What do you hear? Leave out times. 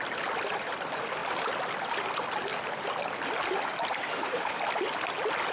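A shallow, fast stream of water running over rocks: a steady splashing babble with small, quick splashes throughout.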